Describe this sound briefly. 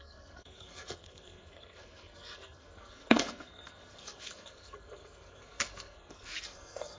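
Large aluminium cooking pot being handled.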